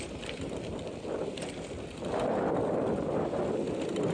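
Bicycle coasting on a paved path: the rear freewheel ticks faintly over a steady rush of tyre and wind noise, which swells about halfway through.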